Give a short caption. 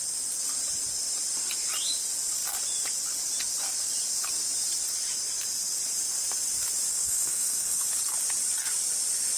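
Steady high-pitched drone of insects in dry forest.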